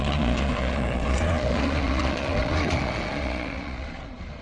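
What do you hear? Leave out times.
Engine of a dump truck stuck in mud, running under load, with scattered clicks and rattles.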